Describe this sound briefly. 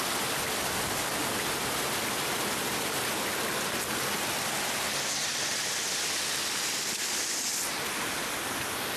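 A waterfall pouring and splashing over rocks close by.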